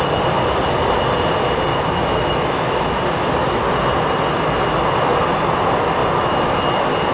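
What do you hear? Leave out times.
Inside a CSR Zhuzhou light-rail train carriage running between stations: a steady rumble from the wheels and track.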